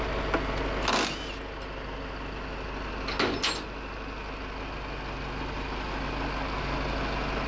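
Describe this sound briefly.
A truck engine running steadily, broken by several short, loud bursts of mechanical noise.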